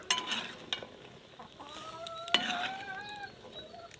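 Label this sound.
rooster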